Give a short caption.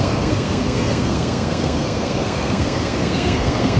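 Ocean surf washing onto the beach.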